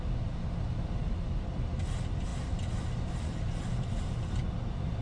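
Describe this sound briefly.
Steady flight-deck noise of a Boeing 737-800 in flight on approach: a constant low rumble of airflow and engines.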